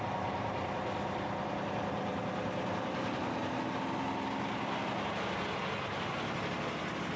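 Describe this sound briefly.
Heavy trucks driving past with their diesel engines running loudly. The engine tone swells and fades as they go by.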